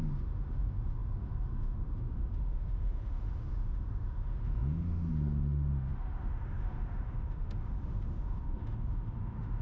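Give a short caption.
A Toyota JZX100's turbocharged 1JZ-GTE VVTi straight-six engine pulling along at a steady drone, heard from inside the cabin while driving. Several times the pitch swells up briefly and drops back as the car accelerates and changes gear.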